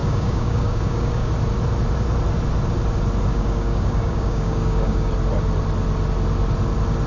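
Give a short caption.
Grob G109B motorglider's 100 hp Rotax 912 engine and MT constant-speed propeller running steadily, heard from inside the cockpit as a deep rumble with a steady whine over it.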